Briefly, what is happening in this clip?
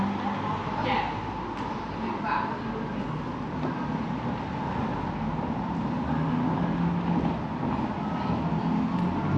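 Street ambience: steady traffic noise and voices of passers-by.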